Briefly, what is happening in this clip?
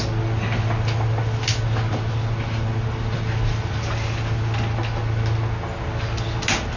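Sharp knocks and clicks from a wall-mounted whiteboard being handled and pressed against the wall, about five of them.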